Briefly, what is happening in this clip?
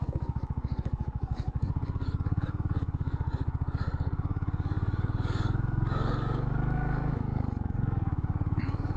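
Royal Enfield Meteor 350's single-cylinder engine running under way, a steady rapid beat of exhaust pulses.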